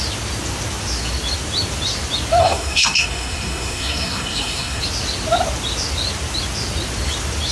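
Many faint, short, high-pitched bird chirps, with two sharp knocks about two and a half seconds in and another near the end, over a steady low hum.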